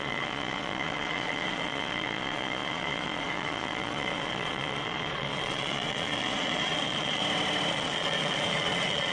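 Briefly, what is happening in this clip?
Truck engine idling steadily.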